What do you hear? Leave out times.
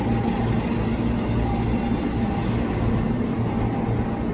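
A locomotive-hauled passenger train rolling along the tracks.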